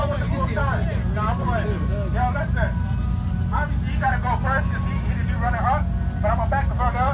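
A side-piped Subaru's engine idling with a steady low rumble under a loud crowd of shouting and talking voices; no bangs or pops.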